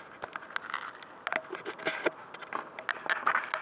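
Irregular clicks, taps and short scrapes from the glider being handled, picked up by the camera mounted on its fuselage; the taps come more often in the second half.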